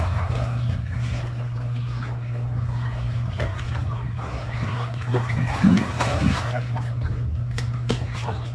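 Pool water sloshing and lapping as a young lion swims through it, over a steady low hum.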